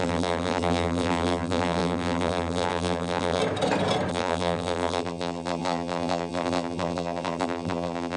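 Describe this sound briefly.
A vehicle's drivetrain running with a wheel spinning: a steady mechanical run full of rapid, uneven clicks and rattles.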